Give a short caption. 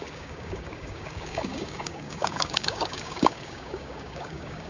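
Steady rush of a shallow creek's flowing water.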